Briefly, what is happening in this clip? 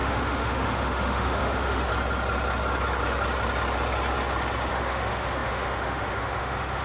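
Caterpillar 3306 inline-six diesel of a Peterbilt 357 crane truck idling with a steady low hum.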